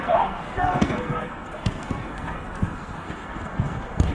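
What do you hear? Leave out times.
Players shouting and calling to each other during a small-sided football game, with repeated sharp thuds of the ball being kicked, a few of them loud.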